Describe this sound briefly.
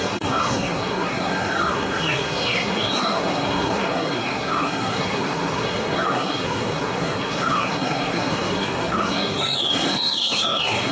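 Birds calling.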